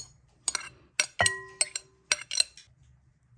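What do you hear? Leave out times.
Kitchen utensil clinking and scraping against a mixing bowl as ingredients are mixed into a batter.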